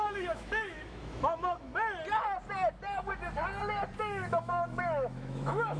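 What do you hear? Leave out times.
Loud talking over road traffic.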